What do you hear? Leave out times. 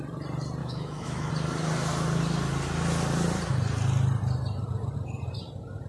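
A motor vehicle passes close by.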